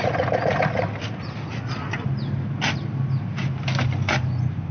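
Steel shovels digging and scraping in wet river sand: a rapid rasping scrape in the first second, then a few sharp clinks of blade strikes, over a low steady hum.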